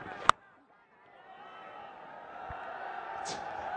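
A cricket bat strikes the ball once with a sharp crack, then stadium crowd noise swells as the edged shot runs away toward the boundary.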